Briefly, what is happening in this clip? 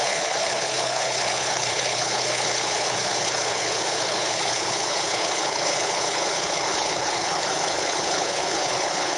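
Kawasaki KLR650 single-cylinder motorcycle riding at speed, heard from a camera mounted on the bike: steady wind rush over the microphone with the engine running underneath.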